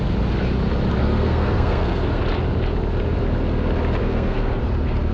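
Motor scooter engine running steadily while riding, with wind rushing over the microphone.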